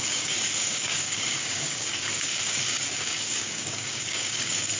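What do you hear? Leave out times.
Diced green bell pepper sizzling in a little oil in a metal kadai, while a spatula stirs it, with occasional sharp clicks and scrapes of the spatula against the pan.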